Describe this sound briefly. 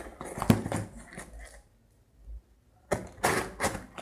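Packing tape being peeled and torn off a cardboard shipping box.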